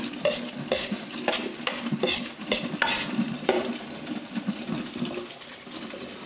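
A metal utensil stirring in a pan, knocking and clinking against it a dozen or so times at an irregular pace, over the steady hiss of food frying in oil.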